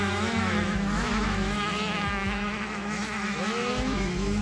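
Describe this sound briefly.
Several 65cc two-stroke motocross bikes racing, their engines revving up and down over and over as the riders throttle through the track, several engines heard at once.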